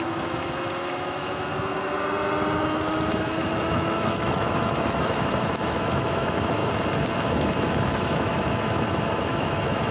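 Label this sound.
electric motorbike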